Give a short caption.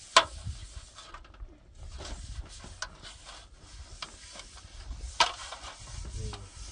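Rubbing and scraping on a surface, with a few sharp knocks spread through it.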